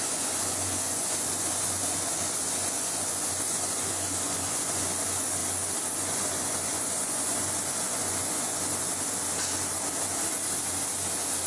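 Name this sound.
spray gun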